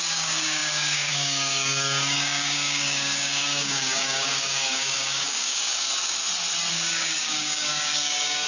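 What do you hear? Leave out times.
Electric angle grinder with a cutting disc slicing through a plastic jerrycan.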